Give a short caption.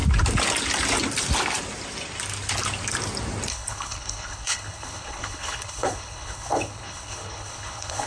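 Water streaming and dripping off sodden towels back into a twin-tub washing machine's wash tub as they are lifted out with wooden tongs, with splashes and occasional sharp knocks scattered throughout.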